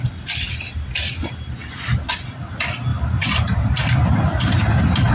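A garden tool working the soil of a vegetable bed: irregular sharp clicks and clinks, about a dozen of them, as it strikes earth and small stones. A low traffic rumble builds near the end.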